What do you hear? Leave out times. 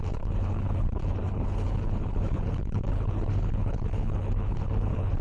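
Steady road and engine noise in the cabin of a car cruising at highway speed, picked up by a dashcam's microphone, with a strong low hum.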